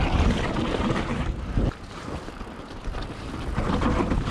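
Mountain bike riding down a wet dirt trail: tyres rolling over mud and stones, with the bike rattling over bumps and a low rumble of wind on the microphone. It gets quieter for a moment about two seconds in, then builds again.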